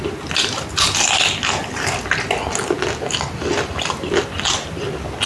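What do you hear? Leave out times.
Close-miked chewing and mouth sounds of a person eating chole with puri: wet smacks and sharp clicks at an irregular pace.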